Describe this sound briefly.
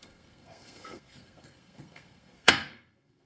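Hand work on masonry: irregular scraping, knocking and clattering of hard brick and plaster pieces, handled and dropped into a plastic bucket.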